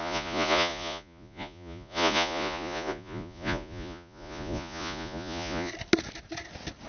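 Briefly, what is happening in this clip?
Packed snow crunching and scraping in irregular bursts as it is worked, with a few sharp knocks.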